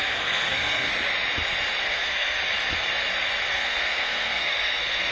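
Steady static-like hiss from an RF/microwave detector's audible alarm, set off by the strong radio-frequency field of a ferrite resonator running near 1.1 MHz.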